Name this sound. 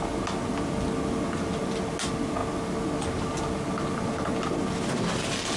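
room tone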